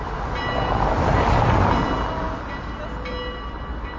Krakowskie Przedmieście, Warsaw, Poland - Evening traffic an church bells ringing
Sound Devices MixPre6, AT BP 4025 stereo mic and a pair od DPA 4060.